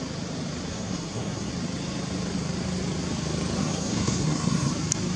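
A motor engine running steadily nearby, a low drone over outdoor background noise that grows slightly louder in the second half, with a brief high chirp near the end.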